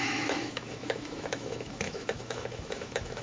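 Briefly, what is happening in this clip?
Small screwdriver and screws clicking and tapping against an electric corkscrew's plastic housing as the screws are driven back in by hand.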